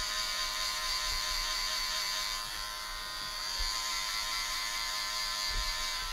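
Electric hair clippers running with a steady high-pitched buzz, starting suddenly.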